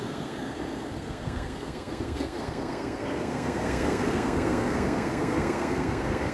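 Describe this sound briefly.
Small ocean waves breaking and washing up a sandy beach, with wind buffeting the microphone.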